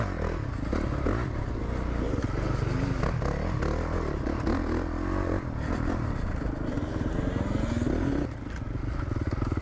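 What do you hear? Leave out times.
Dirt bike engine being ridden hard, heard from on the bike.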